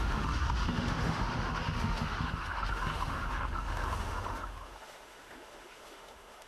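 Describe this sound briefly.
Seawater poured from a bucket into a tank.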